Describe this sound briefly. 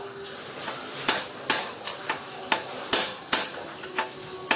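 A hammer lightly tapping a metal drift to drive the old upper steering-head bearing cone (race) out of a Splendor motorcycle's frame head tube.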